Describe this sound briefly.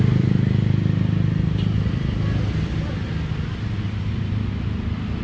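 Road traffic running past, engine hum rising and fading in several swells as cars and motorcycles go by, under a murmur of voices. A few sharp clicks stand out.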